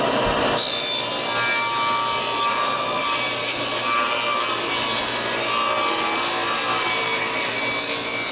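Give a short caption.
Table saw running and ripping half-inch marine plywood into strips.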